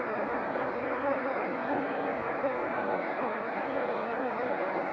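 Locomotive running beside the platform as it moves slowly away, a steady, even rushing noise with no change in level.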